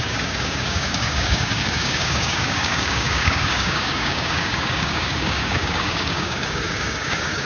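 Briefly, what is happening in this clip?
Steady outdoor background noise: an even hiss with a low rumble underneath and a few faint ticks.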